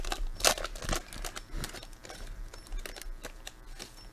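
A foil trading-card booster pack wrapper being torn open and crinkled by hand. There is a dense burst of crackling in the first second or so, then lighter crinkling.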